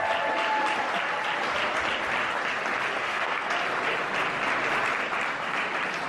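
Crowd of guests applauding, a dense, steady clapping.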